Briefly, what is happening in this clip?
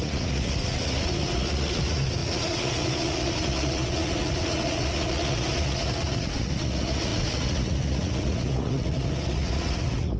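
Large radio-controlled monster truck running across desert sand.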